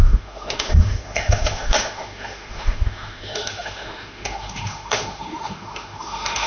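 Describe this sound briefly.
Computer keyboard and mouse in use: scattered keystrokes and clicks.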